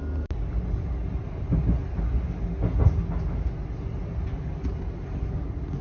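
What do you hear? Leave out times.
Inside the carriage of a Great Northern electric train running between stations.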